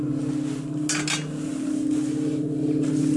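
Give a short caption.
Portable camping gas stove burning with a steady hum and hiss, while a stainless-steel Turkish double teapot is set on its grate with sharp metal clinks.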